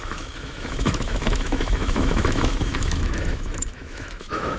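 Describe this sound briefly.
Mountain bike riding fast down a rough dirt trail: steady tyre and wind noise on the action-camera microphone.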